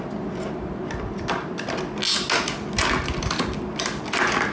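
Small scissors cutting through a stiff clear plastic blister pack: several sharp snips and crackles of the plastic, the loudest about two seconds in and more near the end.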